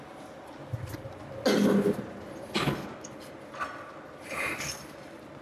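Short breathy sounds from a man, like hard exhales or throat clearing, three times; the loudest is about one and a half seconds in.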